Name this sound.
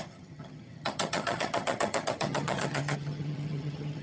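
workshop tool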